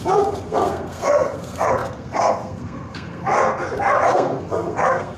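A dog barking repeatedly: about ten short barks in two runs, with a brief pause near the middle.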